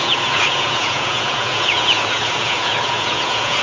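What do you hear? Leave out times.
A large flock of chickens calling all at once: a dense, continuous chorus of overlapping short peeps and clucks over a steady high hum.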